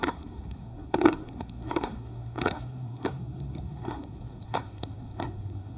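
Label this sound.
chalk chewing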